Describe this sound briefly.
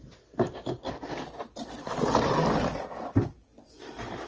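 Kittens' claws scratching and scrabbling on corrugated cardboard scratcher pads: a run of quick scrapes and clicks.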